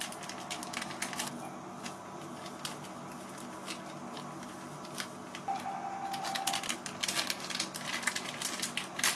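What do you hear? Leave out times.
Plastic sachet of instant soy milk powder crinkling as it is handled and emptied into a glass measuring jug, heard as two spells of crackly clicks over a low steady hum.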